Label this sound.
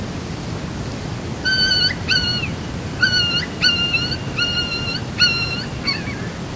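call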